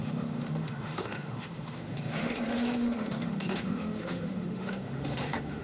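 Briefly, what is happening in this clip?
A long iron rod striking and prodding scrap metal engine parts on a concrete floor: scattered metallic clinks and knocks.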